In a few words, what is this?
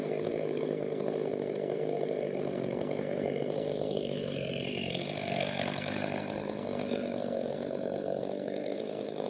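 chainsaw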